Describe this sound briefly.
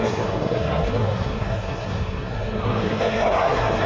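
Voices talking and calling out in an echoing sports hall, over the footfalls of a group of players jogging on the hall floor.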